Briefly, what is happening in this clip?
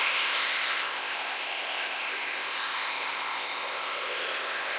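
An electric air blower running steadily with a rushing hiss.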